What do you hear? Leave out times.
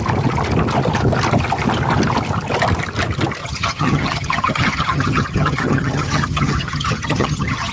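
Water lapping against a small wooden boat's hull, with wind on the microphone, steady throughout.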